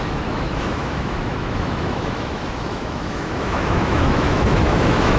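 Ocean surf washing onto a beach, a steady rushing noise that swells louder about four seconds in as a wave breaks.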